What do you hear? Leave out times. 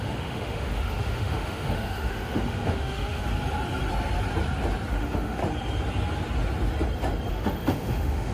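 JR East E231 series commuter electric train pulling out of the platform and running past.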